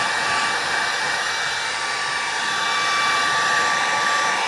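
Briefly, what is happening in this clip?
Handheld hair dryer running steadily, blowing hot air over wet white paint laid on a black base coat to make it crackle. A steady whine sits over the rush of air.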